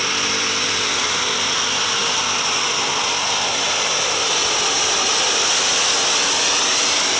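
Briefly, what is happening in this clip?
Pro Stock pulling tractor's turbocharged diesel engine under full load on a pull.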